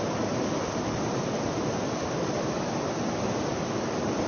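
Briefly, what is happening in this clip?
Shallow brook water running over rocks, a steady, close rush that doesn't let up.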